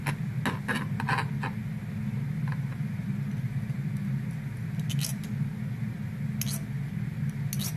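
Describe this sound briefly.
Scattered light clicks and taps of a knife blade, metal forceps and a glass test tube as finely chopped apple is scraped into the tube, over a steady low hum of the room.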